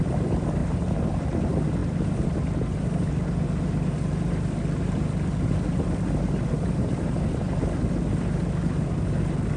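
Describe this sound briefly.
Boat engine running steadily under way, with wind buffeting the microphone.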